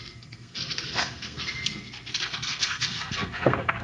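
Husky dogs moving about on snow, with an irregular crackly patter and a few louder knocks near the end.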